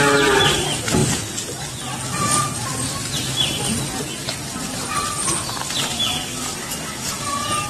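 A goat's long, steady bleat fades out within the first second, followed by quiet with a few faint, short chirping calls.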